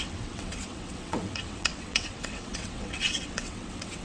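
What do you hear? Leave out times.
Small metal spoon scraping and lightly clinking against a small stainless-steel bowl while stirring thick melted chocolate.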